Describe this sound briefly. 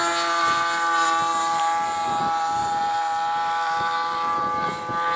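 Radio-controlled model Hawk jet flying overhead, its motor whining steadily.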